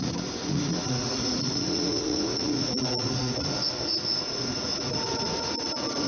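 Ultrasonic cleaning tank in operation, its water agitated by the transducers: a steady high-pitched whine and hiss over a lower, slowly wavering hum.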